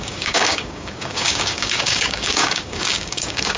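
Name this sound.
snack wrapper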